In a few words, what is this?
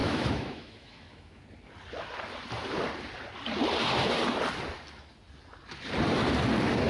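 wind and surf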